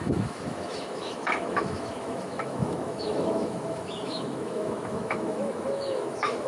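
A few sharp clicks and knocks from hand work on the front of a tractor engine under repair, with short bird calls in the background.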